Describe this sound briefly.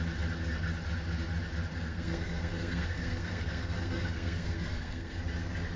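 1979 Chrysler Cordoba V8 cranking over on the starter for a cold start after sitting for months.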